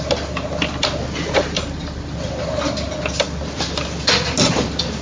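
A few faint clicks and taps of a drawing compass being handled and lifted away from a paper drawing sheet.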